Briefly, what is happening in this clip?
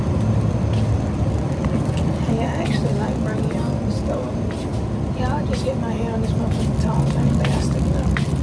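Wire shopping cart rolling across a concrete store floor: a steady low rumble from its wheels.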